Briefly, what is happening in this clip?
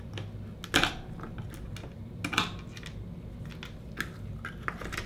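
Steel oyster knife prying open an Akoya oyster and scraping inside the shell: an irregular run of sharp clicks, taps and short scrapes of metal on shell.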